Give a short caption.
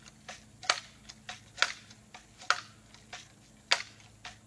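A multi-pump pellet rifle being pumped.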